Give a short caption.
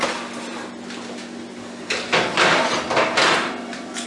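Metal baking trays being pulled from an oven and set down on a gas stove's grates.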